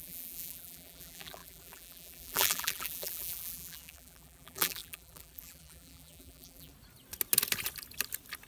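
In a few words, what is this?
fish splashing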